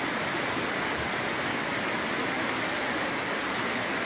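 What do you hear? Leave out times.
Muddy floodwater rushing down a village street, a steady loud rush of water: a small mountain stream swollen by days of continuous rain and overflowing its channel onto the road.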